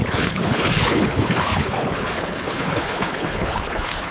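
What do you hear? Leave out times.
Steady wind noise buffeting the microphone, with shallow water sloshing as the carrier wades to the boat.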